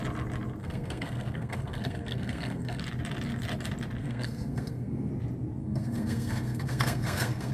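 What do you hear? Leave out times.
Screwdriver backing corroded screws out of an autoharp's wooden body: scattered small clicks and scrapes over a steady low hum.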